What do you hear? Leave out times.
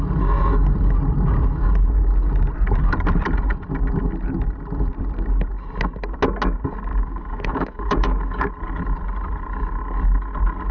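Riding noise picked up by a camera on a Mongoose Argus fat bike: a steady low rumble of wind on the microphone and the tyres rolling over a dirt trail.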